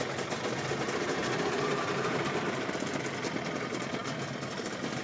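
Small boat engine running steadily with a fast, even rattling chatter.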